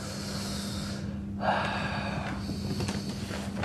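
A man's breathy noises of suppressed excitement through clenched teeth: two long hissing bursts in the first two and a half seconds, then lighter breaths.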